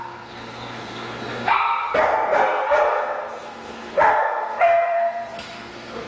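Dog barking in two loud bouts, the first about one and a half seconds in and the second about four seconds in.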